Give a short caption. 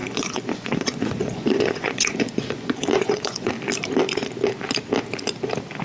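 Close-miked chewing of a mouthful of crunchy food.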